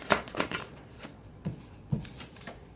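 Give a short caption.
Tarot cards being shuffled by hand.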